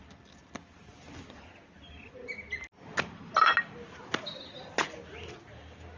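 Scattered taps and rustles from handling plants and a glass plate. The loudest is one short ringing clink a little past halfway, with a few faint high chirps around it.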